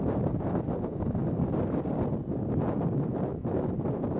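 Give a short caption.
Strong wind buffeting the microphone.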